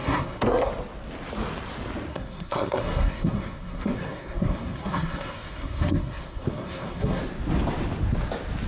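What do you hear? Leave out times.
Footsteps at a walking pace on a hard floor, with knocks and rattles from carried gear and indistinct voices.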